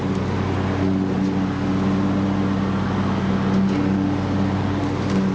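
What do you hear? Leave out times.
Husqvarna YTH22V46 lawn tractor's 22 hp V-twin engine running steadily at mowing speed while the mower deck cuts through tall grass and brush.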